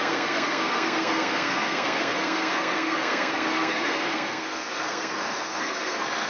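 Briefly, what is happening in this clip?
Loud steady rushing noise of aircraft and ground equipment on an airport apron.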